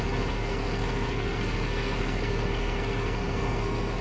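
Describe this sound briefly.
The bus's 5.9-litre Cummins diesel engine idling steadily, heard up close from underneath.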